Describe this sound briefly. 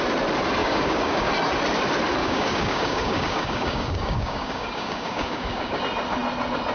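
Freight train cars rolling past close by, a loud, steady rumble of steel wheels on rail.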